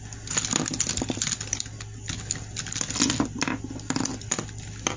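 Hands rummaging through a makeup bag: irregular crinkling, rustling and small clicks of cosmetics and packaging being shifted about.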